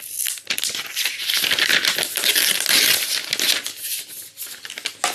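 Protective plastic film being peeled off a new smartphone: a dense crackling tear lasting over a second, starting about one and a half seconds in, with sharp clicks of handling before and after it.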